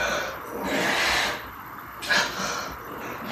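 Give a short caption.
A man breathing hard with exertion while lifting dumbbells.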